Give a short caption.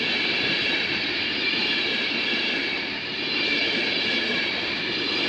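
Mark 4 passenger coaches of a Class 91 InterCity 225 set passing close by, a loud steady rumble and rattle of wheels on the track with a steady high-pitched whine over it.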